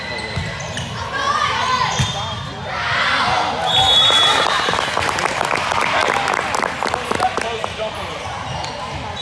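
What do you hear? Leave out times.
Echoing gym sounds of an indoor volleyball match.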